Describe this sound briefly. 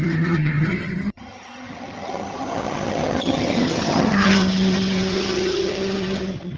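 Rally car engines at full throttle on a tarmac stage, revving up and dropping repeatedly with each gear change as the cars accelerate past. The sound comes as three separate clips with abrupt cuts.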